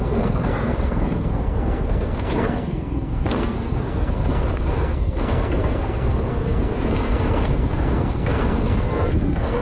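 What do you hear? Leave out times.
Wind buffeting the camera microphone while a mountain bike rolls along a dirt trail. The rush is steady, with a few short knocks and rattles.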